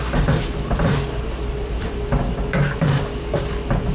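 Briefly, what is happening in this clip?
Sliced sausages, peppers and onions sizzling in white wine in a pot, with irregular clacks and scrapes of tongs and a spatula against the pot as they are stirred.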